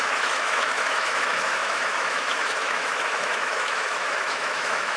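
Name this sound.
applause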